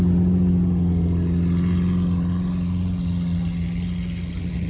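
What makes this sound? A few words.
car engine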